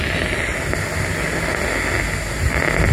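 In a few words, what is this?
ultrasonic leak detector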